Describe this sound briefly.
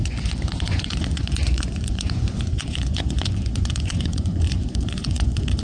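Wood campfire crackling with frequent sharp pops over a low steady rumble.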